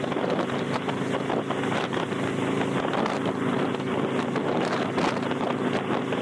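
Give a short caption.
Kawasaki Vulcan 800's V-twin engine running at a steady speed through Vance & Hines Straight Shots pipes with the baffle plug removed, under heavy wind noise on the microphone.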